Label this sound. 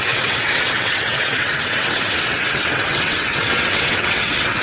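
steam train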